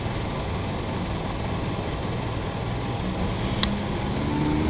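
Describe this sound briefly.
A petrol pump nozzle filling a motorcycle's fuel tank, over the steady running of a vehicle engine.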